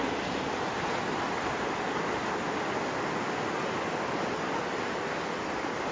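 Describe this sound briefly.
Steady rush of surf: waves breaking on the reef and washing over the shallows.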